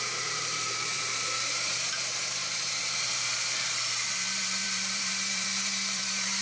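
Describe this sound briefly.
Countertop blender with a glass jar running steadily, blending banana pancake batter.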